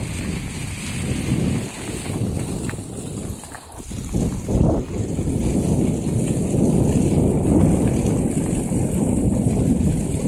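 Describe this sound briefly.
Steady rushing, rumbling noise of skijoring behind a dog team at speed: skis sliding over packed snow and wind on the microphone, rising and falling in loudness without a break.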